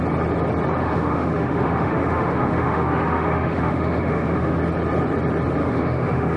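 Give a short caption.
Engine and road noise of a vehicle being driven along a road, a steady low drone.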